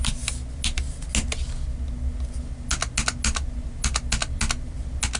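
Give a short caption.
Typing on a Royal Kludge RK F68 keyboard with low-profile RK LoPro Red switches and LoPro ST keycaps.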